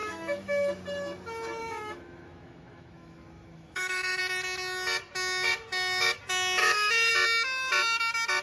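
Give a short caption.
Basuri telolet bus horns playing a stepped multi-note tune, several horn tones sounding together, loud.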